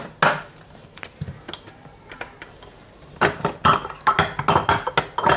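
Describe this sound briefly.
Clear plastic bowl and lid of a mini chopper clicking and knocking as they are seated and twisted to lock onto the motor base.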